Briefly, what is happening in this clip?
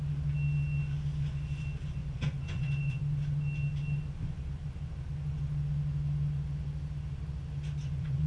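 Diesel-electric Stadler GTW railcar's engine running with a steady low hum while the train stands.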